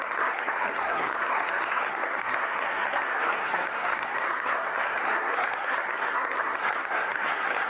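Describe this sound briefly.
Audience applauding, steady and unbroken throughout.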